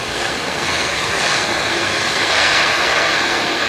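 Airbus A330-300 airliner with General Electric CF6 engines rolling down the runway after landing, a steady jet rush that swells to a peak about two and a half seconds in, then eases slightly.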